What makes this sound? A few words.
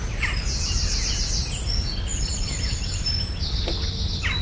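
bird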